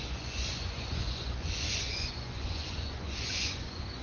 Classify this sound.
Soundscapes > Nature